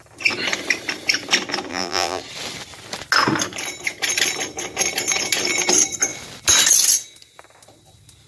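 Small metallic clicks, rattles and scrapes as the chrome covers of the in-wall stop valves are handled and the valves are turned shut by hand, with a sharp clink about three seconds in and a louder knock near the end.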